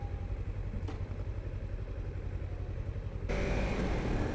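Sport motorcycle engine running steadily at low speed. About three and a half seconds in it switches abruptly to louder riding, with wind rushing across the helmet-mounted microphone over the engine hum.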